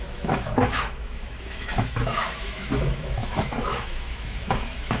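Plastic food trays knocking and clicking as they are handled and set down on a wooden work table, with a soft rustle of dumpling wrappers being stacked. A sharp knock about a second in is the loudest.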